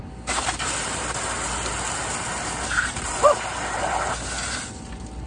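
Water spraying under pressure out of the open valve stem of a water-ballasted tractor rear tire while the valve core is being put back in: a loud, steady hissing gush that starts about half a second in and cuts off sharply near the end.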